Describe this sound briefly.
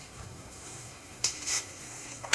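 Glossy comic-book pages being turned by hand.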